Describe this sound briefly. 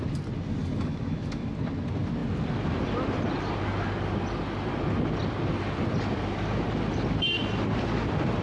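Inside a moving car's cabin: steady engine and road rumble as the taxi drives along.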